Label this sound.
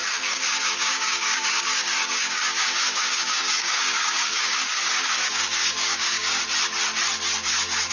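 wire brush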